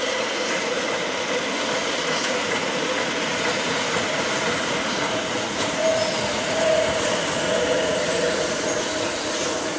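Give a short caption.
A Tyne and Wear Metrocar (Class 994) running past on the track.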